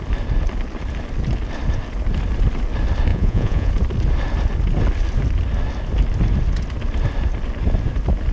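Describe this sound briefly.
Wind buffeting a helmet-mounted camera's microphone on a mountain bike descent, a steady heavy rumble, with the crunch and rattle of tyres over loose gravel and stones.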